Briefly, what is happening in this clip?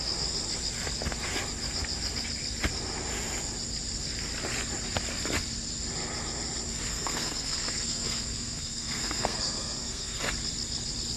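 Steady high chorus of insects in summer grass: a continuous pulsing trill. Occasional light clicks and rustles sound over it.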